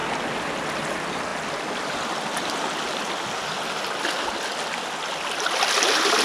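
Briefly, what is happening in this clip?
Small waves washing and trickling among rocks at the water's edge.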